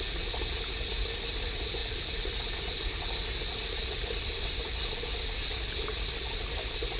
Beitou, Taipei - Morning
Natural ambient sounds of the morning in the mountains Sony PCM D50 + Soundman OKM II